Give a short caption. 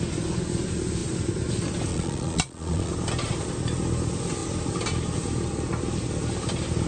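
Food sizzling while it is stirred with a metal utensil, cooking at a street-food stall, with steady background noise and three brief drops in the sound.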